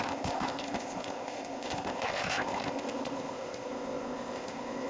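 A steady machine hum with several evenly spaced tones, overlaid by scattered clicks and knocks of hands and tools working in an engine bay, with a louder clatter about two seconds in.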